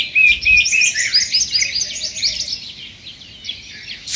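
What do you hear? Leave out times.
Several small birds chirping and calling continuously in scrub woodland.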